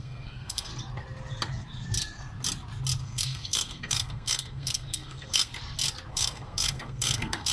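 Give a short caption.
Ratchet wrench clicking in short strokes, single clicks and quick runs of clicks, as a bolt is turned to set the engine's drive-belt tension.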